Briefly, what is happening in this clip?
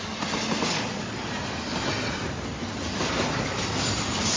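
Loaded double-stack container well cars of a freight train rolling past: a steady rumble of wheels on rail with repeated clickety-clack over the rail joints.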